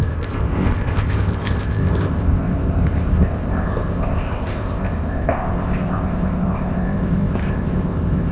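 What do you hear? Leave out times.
Steady low hum and rumble with a faint steady tone, over scattered light clicks and rattles from handling fishing tackle on a kayak.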